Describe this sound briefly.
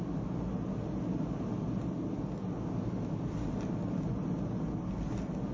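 Steady road noise inside a car cruising on an expressway: engine and tyre noise in the cabin.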